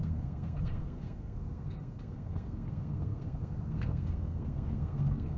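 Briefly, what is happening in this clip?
Steady low rumble of a heavy vehicle driving, heard from inside the cab, with a few short sharp knocks and rattles.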